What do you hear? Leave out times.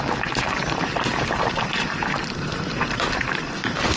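Pot of seaweed soup bubbling on the stove, a steady crackle of small pops.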